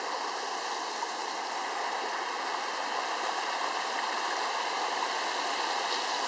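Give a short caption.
Shallow river water rushing steadily over a low line of rocks.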